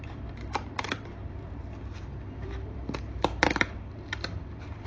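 A small cardboard box being handled and pulled open along its tear line: scattered sharp crackles and taps of the card, with a quick cluster about three and a half seconds in.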